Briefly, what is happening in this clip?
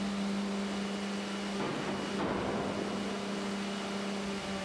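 Fimaksan Fi.120 tandem band saw line running, with a steady machine hum as a log is fed through the saw heads on the conveyor.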